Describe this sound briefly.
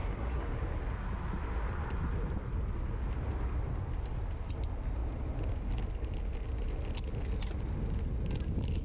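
Wind buffeting the microphone of a bicycle-mounted GoPro while riding in street traffic, a steady low rumble with a wide rushing noise over it. There are occasional short clicks and knocks.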